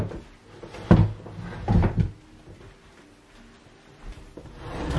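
An old wooden school desk knocking dully against the floor and wall as it is pushed into place: three knocks about a second apart, then another near the end.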